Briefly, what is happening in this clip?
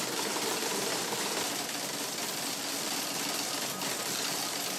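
Baker's Pacers horse-racing slot machine mechanism running. It opens with rapid, even ticking from the contact wiper disc stepping round.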